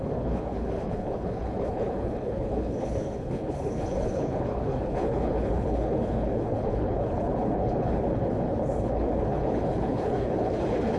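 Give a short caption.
MBTA Orange Line Hawker Siddeley 01200-series subway car running at speed, heard from inside the car.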